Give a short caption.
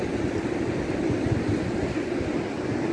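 Steady wind rumbling on the microphone over the continuous rush of surf breaking on a sandy beach.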